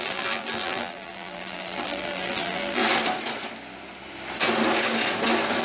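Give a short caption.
Tracked JCB excavator's diesel engine running steadily while the bucket digs, scrapes and grinds through broken rock.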